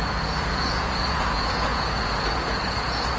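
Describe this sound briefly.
Steady background noise, a low rumble and hiss, with a constant thin high-pitched tone over it.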